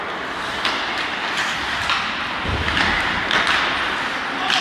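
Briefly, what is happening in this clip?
Ice hockey play: a steady scraping hiss of skates on the ice.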